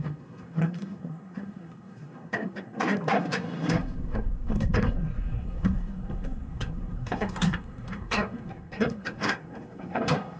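A boat's engine running slowly, with a deeper rumble that comes in about three and a half seconds in and fades out about four seconds later as the boat is manoeuvred. Irregular knocks and clatter from the aluminium cabin and controls sound throughout.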